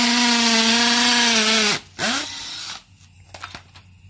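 Cordless drill boring into a galvanized steel sliding-gate rail to make holes for rivets: a steady high motor whine whose pitch sags slightly under load, cutting off about two seconds in. A short, fainter whir follows, then a few light clicks.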